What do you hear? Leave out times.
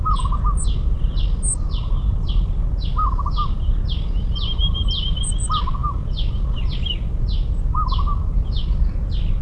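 Birds calling in the surrounding scrub.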